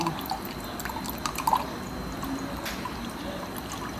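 Water running from a SunIce water dispenser's cold tap into a glass in a thin, steady stream, with a couple of brief louder drip-like ticks near the start and before the midpoint.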